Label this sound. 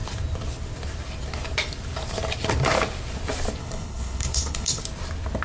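scissors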